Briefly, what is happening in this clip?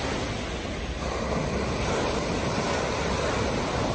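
Small surf breaking and washing up a sand beach, the rushing noise swelling and falling away with each wave.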